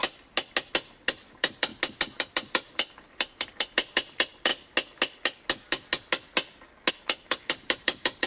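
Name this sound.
spoon on pan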